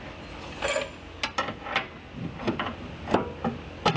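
A hammer striking metal in a series of about ten sharp blows, roughly two a second at uneven spacing, each with a short metallic ring. The blows are knocking at a rusted, seized axle cup stuck in a Polaris Ranger's front differential.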